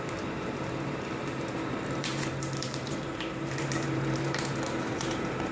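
Corn-puff extruder running with a steady motor hum, while the hot puffed corn-meal tube crackles and crunches as it pushes out of the die and is bent by gloved hands, with a few louder crunches through the middle.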